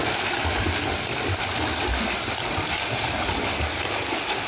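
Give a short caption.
Front-crawl swimming splashes in a pool.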